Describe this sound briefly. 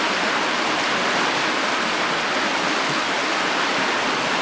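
Steady rushing of flowing water from a stream.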